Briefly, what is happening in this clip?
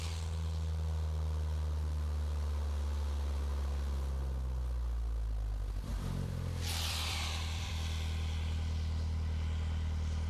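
Fiat 500 Abarth's turbocharged 1.4-litre four-cylinder engine, breathing through a catless downpipe and Ragazzon cat-back exhaust with twin mufflers, heard inside the cabin. It drones steadily at a cruise of about 2,000 rpm.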